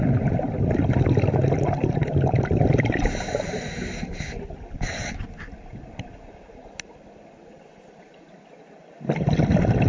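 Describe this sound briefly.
Scuba diver breathing through a regulator underwater: four long bursts of exhaled bubbles rushing and gurgling past the camera, with quieter pauses between them while the diver inhales.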